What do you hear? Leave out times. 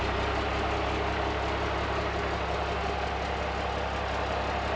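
Cummins turbo-diesel engine in a Dodge Ramcharger idling steadily.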